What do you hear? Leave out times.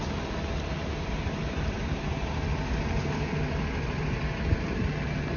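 A heavy vehicle's engine idling with a steady low hum on a rainy street, with rain falling on an umbrella.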